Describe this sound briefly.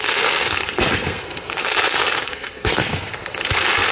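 Aerial fireworks bursting overhead.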